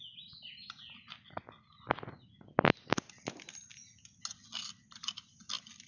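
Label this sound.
spoon scraping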